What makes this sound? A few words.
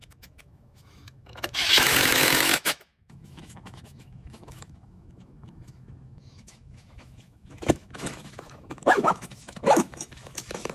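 power drill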